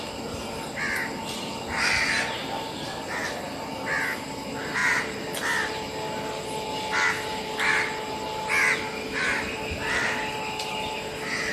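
A bird calling faintly in the background: about a dozen short harsh calls at irregular intervals, over a steady faint hum.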